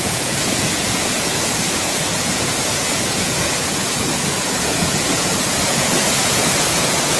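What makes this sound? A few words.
waterfall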